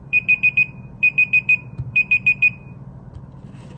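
Lenovo smartphone's timer alarm going off as the countdown hits zero: three quick groups of four short, high-pitched beeps, then it stops.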